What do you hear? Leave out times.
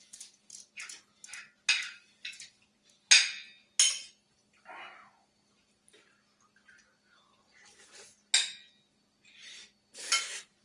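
Cutlery clinking and scraping on a dinner plate while lasagna is eaten.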